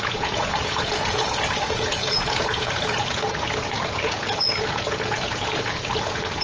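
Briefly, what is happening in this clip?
Creek water flowing steadily.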